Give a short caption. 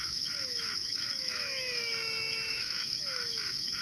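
Soundtrack of night-time animal calls: a steady high insect-like drone under rapid pulsing chirps.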